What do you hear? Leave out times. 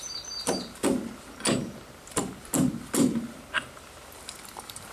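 Hammer striking a steel sleeve bolt and hanger set in concrete.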